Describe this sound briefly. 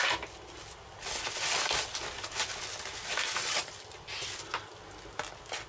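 Clear plastic blister packs and a padded paper mailing envelope crinkling and rustling as they are handled, in several short bursts.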